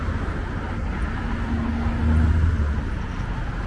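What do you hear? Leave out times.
Steady street traffic: cars, SUVs and pickup trucks passing on a multi-lane road, with tyre hiss and engine rumble.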